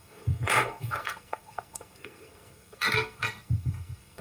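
Hand tools clicking and knocking on a workbench as a plastic solder pump is set down and a reel of desoldering braid is reached for: one sharp knock about two-thirds of a second in, a few faint clicks just after, and a small cluster of clicks around three seconds in.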